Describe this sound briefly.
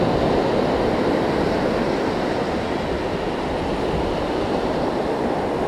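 Ocean surf washing onto a sandy beach, a steady wash of noise, with wind buffeting the microphone.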